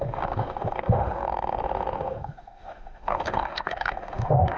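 Underwater water noise picked up by a submerged camera in a river: gurgling and bubbling, with a run of sharp bubble pops and clicks in the second half.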